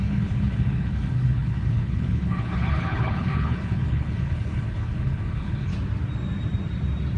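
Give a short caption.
Steady low rumble of road traffic.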